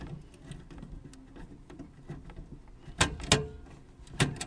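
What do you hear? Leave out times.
Scattered light clicks and taps, some sharp, from hands handling the flame sensor and its wires against the sheet-metal burner bracket of a Goodman/Amana gas furnace.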